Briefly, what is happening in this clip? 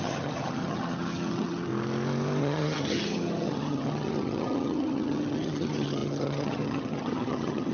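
Supermodified race cars' V8 engines running hard around a paved oval in practice, several cars at once.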